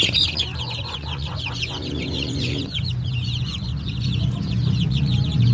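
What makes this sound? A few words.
chicks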